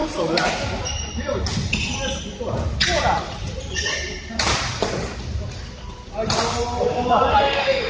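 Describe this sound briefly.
Voices talking in a large echoing sports hall, broken by several sharp hits that fit badminton rackets striking shuttlecocks.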